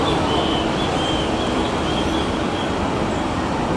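Airbus A330-200 jet engines at taxi power, a steady rumble with a faint constant hum, while a bird chirps a run of short high notes over the first half.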